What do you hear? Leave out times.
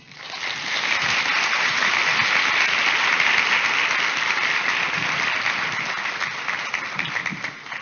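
Audience applauding.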